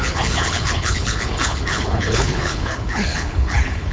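A flock of flamingos honking, many short calls overlapping without a break.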